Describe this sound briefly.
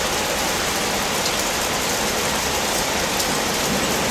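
Rain falling steadily in a storm: a dense, even hiss with scattered small ticks of drops.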